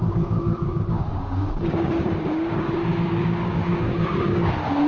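Nissan Skyline R34 GT-T's turbocharged straight-six held at steady revs while the rear tyres spin and squeal on the wet road. About two seconds in, a loud rush of tyre noise joins the engine note.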